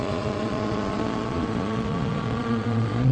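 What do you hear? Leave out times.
Several tuned sport-compact cars running hard at highway speed, their engine notes climbing slowly and stepping in pitch a few times.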